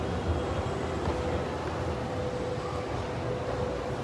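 Steady low rumble with a constant mid-pitched hum from mall machinery: the moving walkway and escalators.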